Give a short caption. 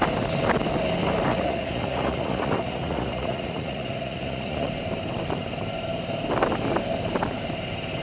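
Dirt bike engine running steadily while riding over rock, with short knocks scattered throughout.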